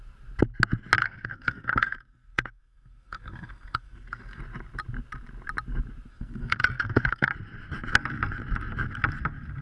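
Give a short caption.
Footsteps and knocks on a wooden trail staircase, with clothing and camera rustle close to the microphone; irregular.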